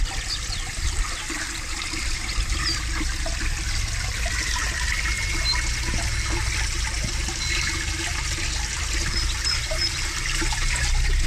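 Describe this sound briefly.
Small rockery waterfall trickling steadily into a garden fish pond. Low rumbling on the microphone comes and goes.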